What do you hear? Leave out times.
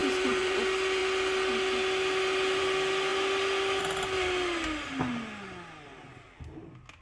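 Electric hand mixer running steadily as its beaters whip eggs into a foamy cake batter.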